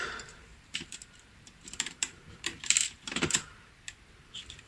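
Light, irregular clicks and taps of small plastic model parts being handled, most of them bunched in the middle.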